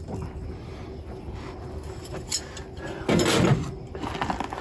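Hinged sheet-metal lid of a Generac Guardian standby generator enclosure being opened: a sharp click about two and a half seconds in, then a louder clunk a moment later.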